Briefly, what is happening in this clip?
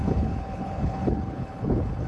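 Wind buffeting the phone's microphone: a loud, uneven low rumble that keeps gusting up and down, with a faint steady high tone underneath.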